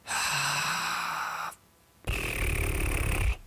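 A man breathes in deeply and then lets out a long sigh close to the microphone. These are two breaths of a little over a second each, and the second is louder, with a low rumble.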